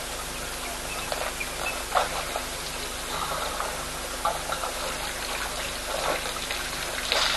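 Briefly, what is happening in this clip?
African elephants at a muddy waterhole.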